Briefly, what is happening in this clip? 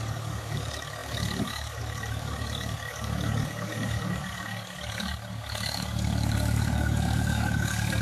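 Swaraj 855 FE tractor's three-cylinder diesel engine running steadily under load while its rotavator churns through flooded paddy mud and water.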